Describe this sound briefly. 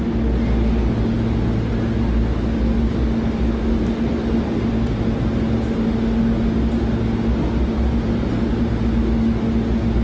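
New York City Subway train standing at the platform, its air-conditioning and on-board equipment humming: a steady drone with one constant mid-pitched tone over a low rumble.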